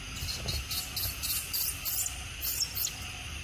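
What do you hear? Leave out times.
Insects chirping outdoors: a steady high drone.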